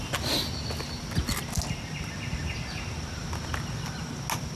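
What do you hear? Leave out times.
A few short plastic clicks and taps from handling a DJI Mavic Pro folding drone on concrete, with its motors off.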